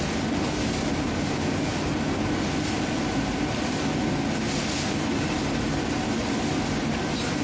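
Steady low mechanical hum and rumble, unbroken throughout, with no speech over it.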